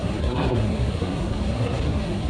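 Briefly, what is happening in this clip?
Ibara Railway diesel railcar running along the line, heard from inside the car: a steady rumble of engine and wheels.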